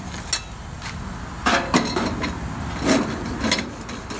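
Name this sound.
heater chamber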